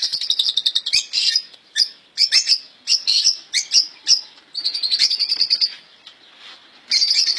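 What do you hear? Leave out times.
Caged songbirds singing: quick chirps and long trilled phrases in bursts, broken by short pauses.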